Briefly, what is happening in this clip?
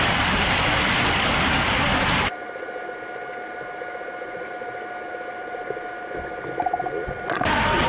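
Swimming-pool water trickling and sloshing.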